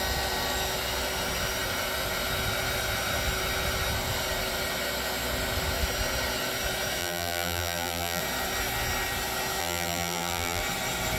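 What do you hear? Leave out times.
Handheld hair dryer running steadily at one speed, blowing across wet resin in a round mould.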